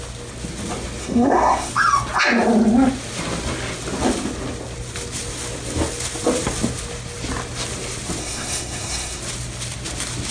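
A puppy barking: a short run of high yips about one and a half seconds in, the loudest one sharp and brief. Faint rustling in hay bedding follows.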